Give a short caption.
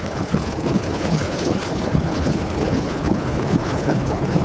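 Heavy rain pelting a car's windshield and roof, heard from inside the cabin as a dense patter of hits, over the low hum of the car driving.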